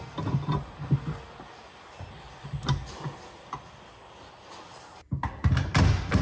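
Light metal clinks and knocks as a chrome tow ball is wound onto the tow-bar hitch, then, after a short pause, several heavy clunks near the end as a Yakima FoldClick 2 hitch-mounted bike rack is set onto the tow ball.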